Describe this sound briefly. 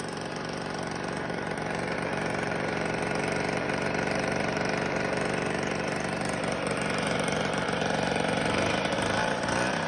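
A minibike's small engine running and revving as it is ridden.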